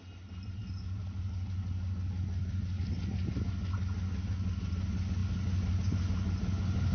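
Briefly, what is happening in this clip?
Diesel locomotive of a passenger train approaching and passing.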